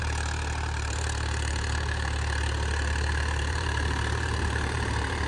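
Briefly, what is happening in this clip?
Swaraj 744 FE tractor's three-cylinder diesel engine running steadily, its pitch wavering slightly as it goes.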